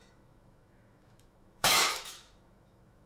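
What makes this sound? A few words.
BB pistol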